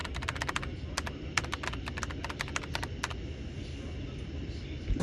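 Keyboard typing: a quick, irregular run of sharp clicks for about three and a half seconds over a low steady background. Near the end a louder room ambience cuts in.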